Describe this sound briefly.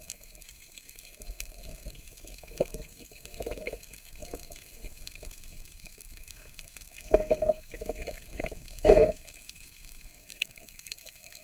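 Muffled underwater water noise picked up by a submerged camera, a dull steady wash of sound with louder gurgling swishes now and then.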